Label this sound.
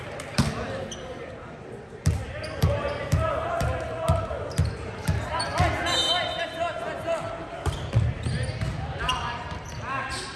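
ball bouncing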